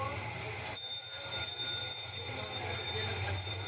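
A steady low hum with a noisy background and faint voices, without any chopping knocks.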